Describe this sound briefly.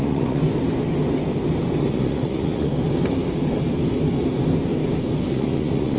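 Steady cabin noise of a jet airliner in cruise, a low, even rush of engines and airflow heard from inside at a window seat.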